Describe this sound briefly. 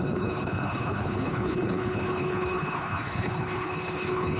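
Ford F-650 rollback truck running steadily, a constant engine drone with a steady whine held over it.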